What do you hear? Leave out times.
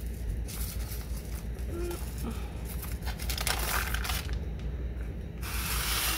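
Baking paper rustling and crinkling in three short bursts as a sponge cake is rolled up off it by hand.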